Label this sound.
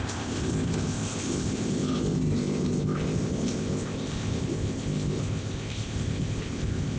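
deep frying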